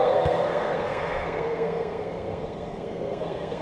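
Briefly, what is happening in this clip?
Volleyball match sounds: a few sharp ball hits.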